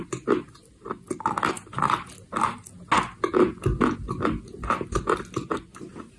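Chalk coated in clay paste being bitten and chewed close to the microphone: an irregular run of dense, crisp crunches, with a brief pause about a second in.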